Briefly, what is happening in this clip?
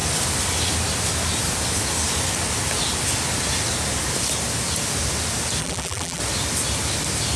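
Steady outdoor background noise: a low rumble and hiss, with a few faint high ticks.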